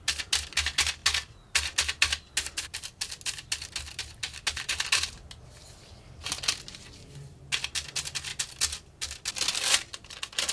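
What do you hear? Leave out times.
Rapid dry ticking and paper rustling as transfer gold leaf on its paper backing is pressed and dabbed with brushes onto a metal plate and the backing is peeled away.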